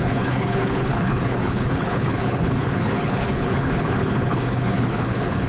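Steady vehicle noise of driving at highway speed, engine and road rumble without change in pitch.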